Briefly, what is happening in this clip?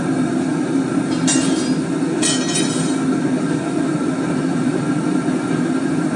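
Gas burner firing steadily into a homemade gas-cylinder furnace: a continuous low rumble.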